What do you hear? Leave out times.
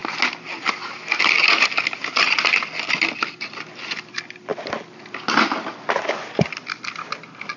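Clear plastic blister package and cardboard backing of a die-cast toy car being opened by hand: crinkling and crackling of the plastic, coming on and off in bursts.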